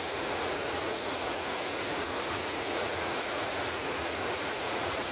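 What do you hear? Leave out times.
Mountain torrent cascading over boulders: a steady rush of white water.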